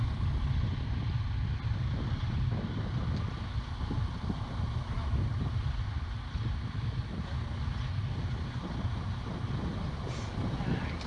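Heavy truck's diesel engine running with a steady low rumble.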